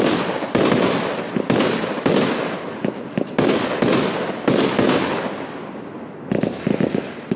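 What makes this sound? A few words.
firework cake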